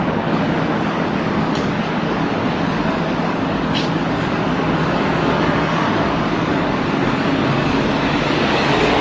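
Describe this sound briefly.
Street traffic: a steady rush of passing vehicles.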